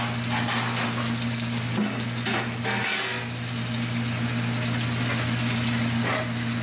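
Bone-in ribeye searing in hot fat in an aluminium frying pan: a steady sizzle with scattered crackles, and one sharp knock about two seconds in. A steady low hum runs underneath.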